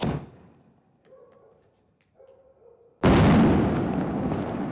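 A jumbo skyshot aerial firework going off. A sharp launch bang comes a moment in and fades over about a second. About three seconds later the shell bursts with a much louder bang, followed by a dense sustained noise that fades slowly.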